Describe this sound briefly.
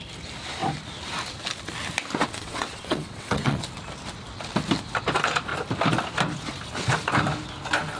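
Plastic and foam packaging crinkling and rustling as it is pulled off an aluminum roll-top table's slatted top, with scattered clicks and light clatter as the slats move.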